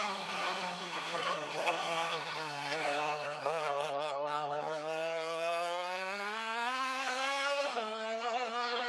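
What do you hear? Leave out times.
A small hatchback rally car's engine at speed.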